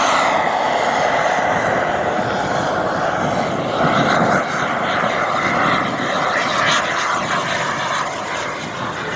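The I-Jet Black Mamba 140 turbine of a large model jet running as the jet climbs out after takeoff. It makes a steady rushing jet noise that slowly fades as the aircraft flies away.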